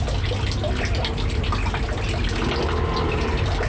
杉福漁港, Liuqiu Township - In the fishing port pier
In the fishing port pier, Traffic Sound, Birds singing
Zoom H2n MS+XY
Liuqiu Township, Pingtung County, Taiwan, 2 November